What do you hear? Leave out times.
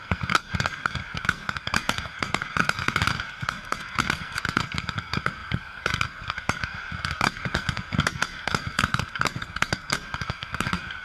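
Many M1903 Springfield bolt-action rifles in .30-06 firing rapid fire along a firing line.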